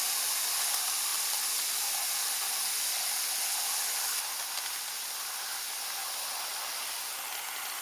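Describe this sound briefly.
A live-steam miniature locomotive running along the track, with a steady hiss of steam over rolling wheel and rail noise.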